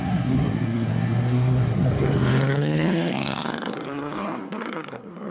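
LS V8-swapped Nissan 240SX accelerating hard away, the engine revving up loudly with its pitch climbing steeply. There is a brief drop about four and a half seconds in, and then it climbs again.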